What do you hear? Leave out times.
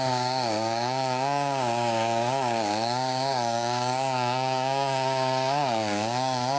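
Two-stroke gasoline chainsaw cutting through a coconut palm stump. It starts at high revs.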